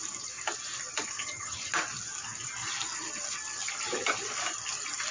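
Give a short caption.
Pork simmering in sauce in a wok, a steady bubbling hiss, while a ladle stirs it and clicks and scrapes against the pan.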